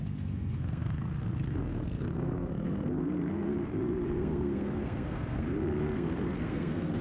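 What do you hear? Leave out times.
2021 Yamaha YZ250F's 250 cc four-stroke single-cylinder engine revving hard under race throttle, its pitch climbing through the gears and falling back again and again.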